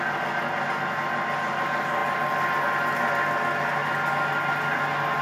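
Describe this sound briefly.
Countertop stainless-steel electric meat grinder running steadily with a motor hum while it mincing meat, pushing strands out through its plate.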